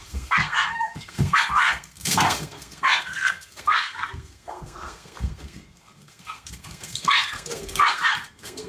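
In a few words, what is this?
dog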